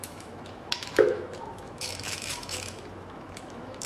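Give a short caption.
Ratchet wrench clicking in quick runs with short pauses as it tightens the mechanical fuel pump onto the engine block.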